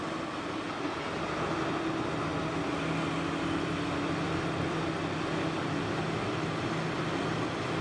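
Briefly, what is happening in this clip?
Caterpillar 6015B hydraulic mining excavator's diesel engine and hydraulics running steadily under load as it digs and loads dirt into a haul truck.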